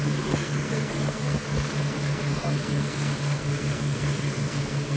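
Fast ferry under way at speed, heard from inside the cabin: a steady engine drone that pulses about four times a second, over the rush of water and wind from the churning wake.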